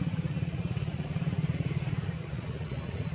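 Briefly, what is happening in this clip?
An engine running steadily at idle, a low rumble with a fast, even pulse.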